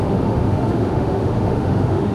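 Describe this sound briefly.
Steady in-flight cabin noise of an Airbus A350-900 airliner, a low rumble of engines and airflow heard from inside the cabin.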